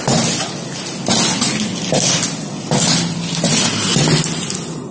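Footsteps on a laminate floor, about one step a second, each a short knock, stopping near the end.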